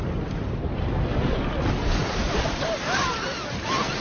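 Tsunami floodwater surging through a town street: a loud, continuous rushing of water that grows brighter about two seconds in, with people's wavering cries and shouts rising above it now and then.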